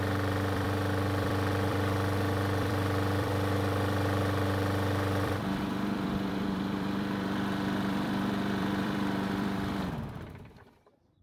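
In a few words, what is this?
lawn mower engine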